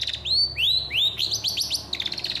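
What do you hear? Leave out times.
Long-tailed shrike (cendet) singing a fast, varied run of harsh, scratchy chirps and many short downward-sliding whistled notes.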